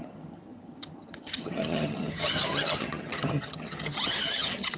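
A steel bicycle brake cable being fed through the plastic housing of a kayak's steering handle. There are a few sharp clicks about a second in, then two stretches of scratchy rubbing of wire against plastic.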